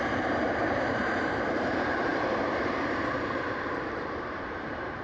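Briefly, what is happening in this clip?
Boeing 737-400's twin CFM56 turbofan engines at takeoff power.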